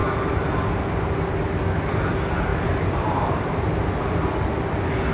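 Jumbo Ferry car ferry's engines and propellers running as it comes in to berth: a steady low rumble with a steady hum over it that fades out about four seconds in.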